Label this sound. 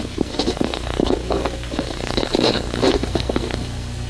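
rustling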